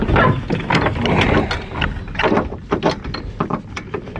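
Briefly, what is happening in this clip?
Irregular clinks, knocks and rattles of metal fittings and a boat hull being handled on its trailer as the winch strap hook is unhooked from the bow eye.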